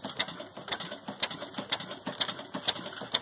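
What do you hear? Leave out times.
Old Ruston Hornsby horizontal diesel engine running at a steady speed, its flywheel turning and flat belt drive working. The sound is an even mechanical clatter of ticks.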